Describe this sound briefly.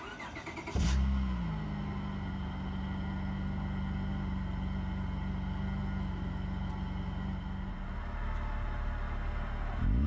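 2005 Honda Pilot's 3.5-litre V6 running with its muffler cut off.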